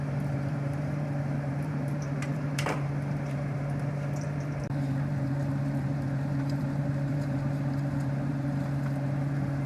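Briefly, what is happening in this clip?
A steady low electric hum, as from a small motor or appliance running.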